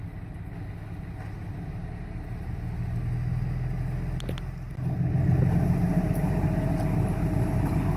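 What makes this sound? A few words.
vehicle engine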